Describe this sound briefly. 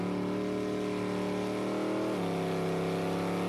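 Car engine revving up under acceleration.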